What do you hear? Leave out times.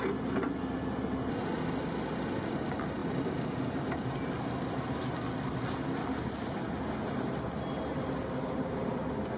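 Heavy military diesel vehicle engines idling steadily.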